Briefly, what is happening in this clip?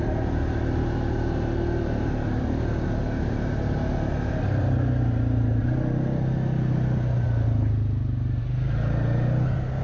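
ATV engine running under way, its pitch rising and falling as the throttle changes.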